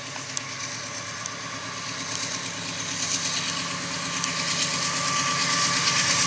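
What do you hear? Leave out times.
CSX freight train led by GE C40-8W, EMD SD50-2 and GE C40-8 diesel locomotives passing. The engines rumble louder as they approach.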